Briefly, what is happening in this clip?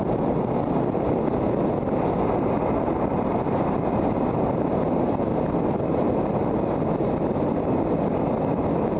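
Wind buffeting the microphone of a helmet-mounted camera while riding an electric motorcycle at road speed: a steady, loud rush.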